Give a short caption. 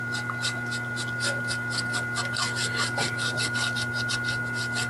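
Paintbrush dry-brushing quick strokes across a rough, sawdust-textured painted board.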